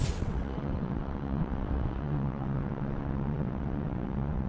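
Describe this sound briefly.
Steady low rumble of outdoor background noise, distant road traffic and wind.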